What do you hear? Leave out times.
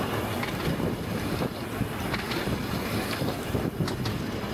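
Narrow-gauge electric tram running along the track: a steady rumble with scattered clicks from the wheels and rail joints.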